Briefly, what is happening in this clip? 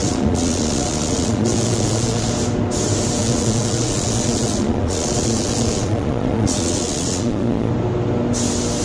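Gravity-feed compressed-air spray gun hissing as it sprays clear coat onto a car's side panels.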